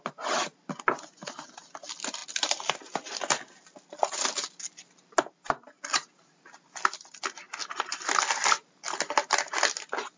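Plastic shrink wrap crinkling and tearing as a sealed cardboard box of trading cards is unwrapped, then the box is opened and foil card packs are pulled out, in irregular bursts of crackling rustle.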